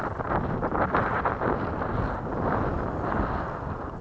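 Wind buffeting the microphone: a steady, rough noise strongest in the low range, with no motor whine.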